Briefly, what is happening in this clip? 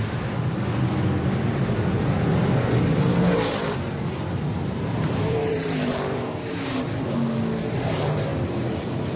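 A field of street stock race cars' engines running hard in a race, the pitch rising and falling again and again as the cars accelerate out of the turns and pass by.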